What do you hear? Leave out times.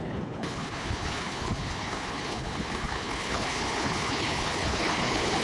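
River water rushing through the sluice gaps and over the stone steps of the Khaju Bridge weir: a steady roar of white water.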